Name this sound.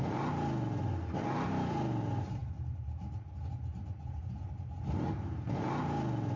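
motorcycle engine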